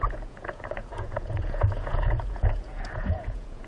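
Water sloshing and splashing around a speargun-mounted underwater camera as the gun moves at the surface, with irregular knocks and low thumps.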